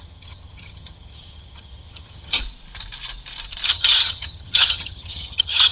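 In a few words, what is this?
impact driver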